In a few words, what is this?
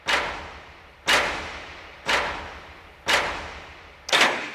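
impact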